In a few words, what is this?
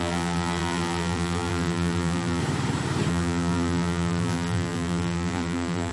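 engine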